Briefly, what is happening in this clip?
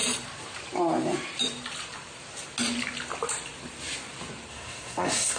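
A spoon stirring and scraping through grated green papaya in a large aluminium pot of water, knocking against the pot in repeated clattering bursts.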